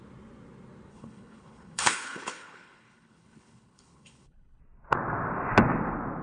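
Air rifle pellets hitting water-filled aluminium soda cans: two sharp cracks about half a second apart, then after a quieter stretch another sudden hit that turns into a steady rushing noise as water sprays out, with the loudest crack just before the end.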